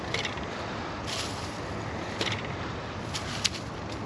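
Steady hum of highway traffic, with short dry rustles about once a second.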